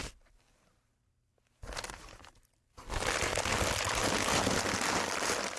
Handling and opening a large brown paper padded envelope from Amazon. Ripping the package open after handling it. Pulling out the items inside. Rustling items around. Setting items down on a desk. Crumpling the envelope.
Recorded in my studio on a Neumann TLM 103 microphone.
amazon, craft-paper, envelope, foley, handle, mailer, opening-package, packaging, paper, perforation, rip, rustle, shake, shipment, shipping-material, squish, tap, tape